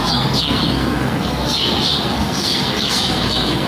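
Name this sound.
birds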